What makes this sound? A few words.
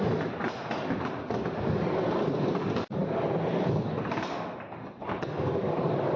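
skateboard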